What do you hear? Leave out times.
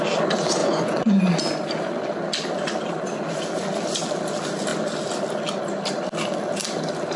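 Hotpot broth simmering steadily in an electric hot pot, with scattered light clicks of wooden chopsticks against the pot and dishes.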